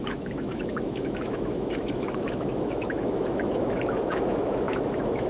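Muffled underwater water sound: a steady low rushing with many small bubbling clicks and pops scattered through it.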